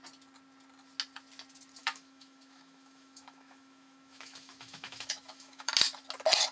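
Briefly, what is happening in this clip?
Pieces of oak and small tools being handled on a wooden workbench: scattered light knocks and clicks of wood set down and shifted.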